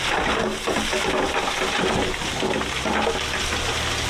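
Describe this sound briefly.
Loose stone and gravel crunching and clattering under heavy earthmoving machinery, many small knocks and cracks over the low running of a diesel engine.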